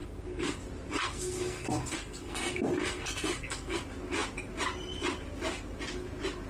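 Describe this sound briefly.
A person chewing a mouthful of food close to the microphone.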